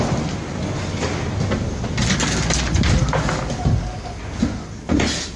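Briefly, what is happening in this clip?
Footsteps on a bare concrete floor and handling rustle from a hand-held phone being carried through an empty room, with a few sharp knocks and clicks.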